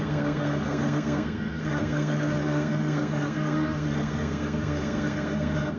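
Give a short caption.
800-watt high-speed spindle of a homemade drill press running while a carbide bit drills a small hole in stainless steel, dry, with no lubrication.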